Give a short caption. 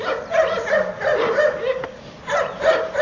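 Cane Corso barking in rapid, repeated barks.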